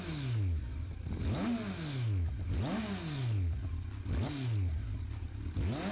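Kawasaki Z900's 948 cc liquid-cooled inline-four, revved through its stock exhaust in about five quick throttle blips. Each blip rises sharply and falls back to idle.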